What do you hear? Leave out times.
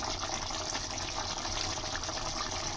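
Arbi curry gravy simmering in a pan: a steady hiss with many fine crackles and pops from the bubbling liquid.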